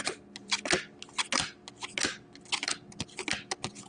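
Glossy Panini Prizm trading cards being flipped one at a time from the front of a hand-held stack to the back, each card giving a short crisp swish and snap, about one every half second.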